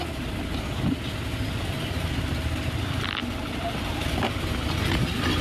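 A few short scrapes and clicks of a thin wire being worked through a locked car's door gap against the door trim and lock, about halfway through and twice more soon after, over a steady low rumble.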